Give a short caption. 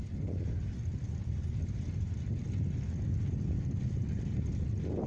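Wind buffeting the microphone over a steady low rumble of travel along a road.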